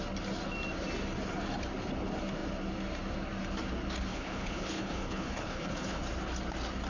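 Chairlift terminal machinery running with a steady low hum, with a few sharp clicks and knocks over it, the sharpest near the end.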